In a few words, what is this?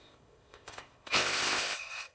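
impact driver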